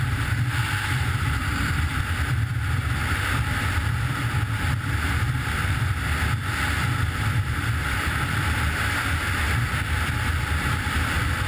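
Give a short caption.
Snowmobile engine and track running steadily while the sled rides across snow, heard from on board with wind noise on the microphone.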